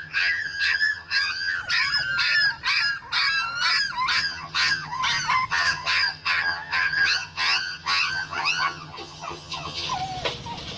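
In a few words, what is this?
puppy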